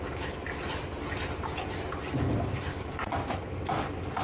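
Steel spatula stirring and scraping thick rice-flour dough in a stainless steel pan, clinking against the rim several times in the second half. The dough is being cooked and worked as it thickens.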